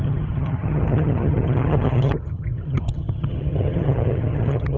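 Whitewater rushing and splashing around a surfboard as it is paddled into a breaking wave, with a heavy low buffeting rumble on the board-mounted camera's microphone. A few sharp ticks come in the second half.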